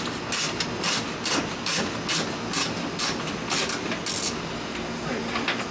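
A hand driver clicking steadily as it turns out the 8 mm screws in a truck door, about two clicks a second, then a short pause and a few more quick clicks near the end.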